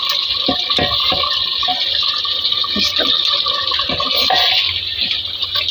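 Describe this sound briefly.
Turnip and pea curry sizzling in oil in a clay pot, the water cooked off, with a ladle knocking and scraping against the pot as the turnips are pressed and mashed. The sizzle is a steady hiss; the knocks come irregularly.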